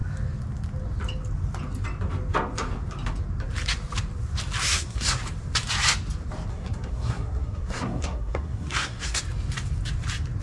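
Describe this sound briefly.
Scattered light clicks and rustling of hands handling small plastic parts over a steady low rumble.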